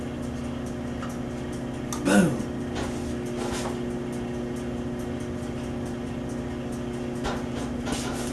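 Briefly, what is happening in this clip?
Stone-coated non-stick frying pan and a metal utensil clinking and scraping on the stove as butter goes in and is pushed around the pan, a few separate clatters over a steady low hum.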